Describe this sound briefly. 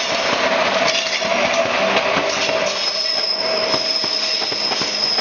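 Indian Railways WAP-7 electric locomotive hauling a passenger train past at speed.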